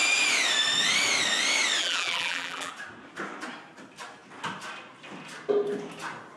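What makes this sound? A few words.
power tool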